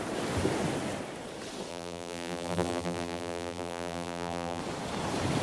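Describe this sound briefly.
Sea surf breaking and washing up the beach in repeated surges, with wind blowing across the microphone.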